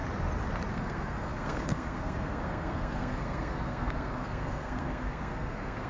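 Steady road traffic noise, with one sharp click about one and a half seconds in.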